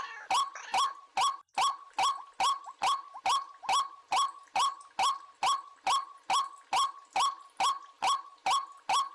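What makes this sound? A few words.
waterhen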